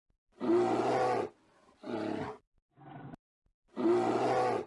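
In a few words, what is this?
bear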